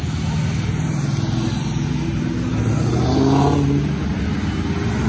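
Several cars driving past on a race track, their engines running with a steady low drone. About three seconds in, one engine's note rises as it accelerates.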